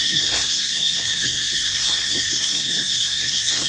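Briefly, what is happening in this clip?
Steady, high-pitched chorus of insects droning without a break, with a few faint brief sounds beneath it.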